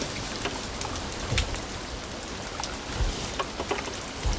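Rain falling with many small drops pattering and dripping, joined by a dull low thump about every second and a half.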